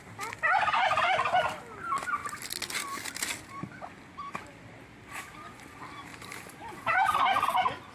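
Domestic tom turkey gobbling twice, a rapid warbling rattle about a second in and again near the end, with fainter, higher bird calls in between.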